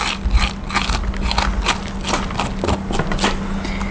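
A metal spoon scraping the seeds out of a halved green papaya in short, quick strokes, about three a second, with a sharper knock a little over three and a half seconds in.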